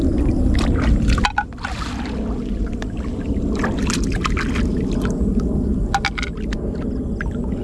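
Steady, muffled rush of river water, with scattered clicks and knocks as stones are moved while searching the riverbed for shellfish.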